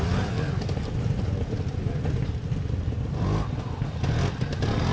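Trials motorcycle engine running and revving as the bike climbs a rock step, rising in pitch a couple of times about three to four and a half seconds in.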